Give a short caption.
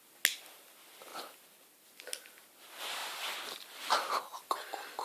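Pocket lighter being struck.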